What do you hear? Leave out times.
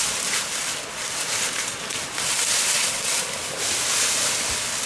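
Dry vegetation rustling, with irregular crackles throughout.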